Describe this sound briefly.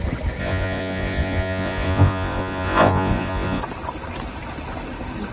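Scattered taps and knocks from a rolling pin, a board and a fluted metal pie tin handled on a wooden table as pie dough is rolled out and pressed into the tin.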